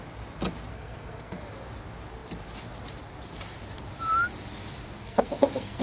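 Game rooster calling: a single short rising squeak a little past the middle, then a quick run of short low clucks near the end.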